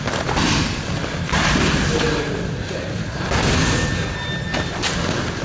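Thuds of MMA sparring in a gym: strikes landing on gloves and bodies and feet shuffling on the floor mats, with two heavier thuds about one and a half and three and a half seconds in that ring on briefly, among smaller knocks.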